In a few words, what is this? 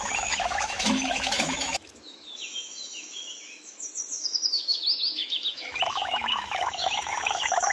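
birds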